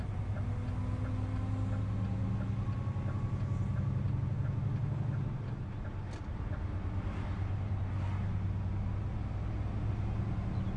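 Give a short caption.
DAF XF truck's diesel engine and road noise while driving.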